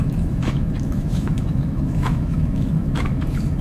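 A person chewing a mouthful of food with the mouth closed, making faint clicks at an uneven pace, roughly one a second.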